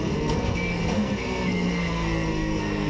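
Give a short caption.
Porsche 911 GT3 Cup race car's flat-six engine heard from inside the cockpit under hard acceleration.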